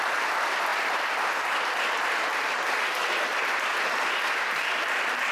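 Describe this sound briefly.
Audience applauding steadily, a dense sustained clapping from a full hall.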